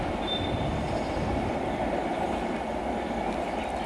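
Steady rumble of a passenger train's coaches running on the rails as the train draws away, with a brief high squeal about half a second in.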